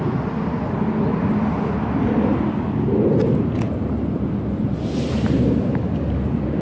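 Steady low drone of a plane flying overhead, with a brief hiss about four and a half seconds in.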